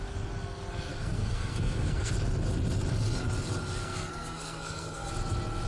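Propeller-driven RC scale model of a Dewoitine D.26 flying past overhead. Its motor and propeller drone with a steady tone that drifts slightly lower in pitch, growing louder about one and a half seconds in and easing off near the end.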